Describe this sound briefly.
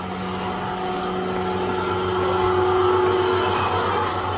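A steady machine hum, as of a motor running.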